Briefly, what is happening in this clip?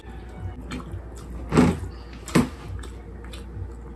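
Close-miked eating of a whole roast chicken: wet chewing and lip smacking with small mouth clicks.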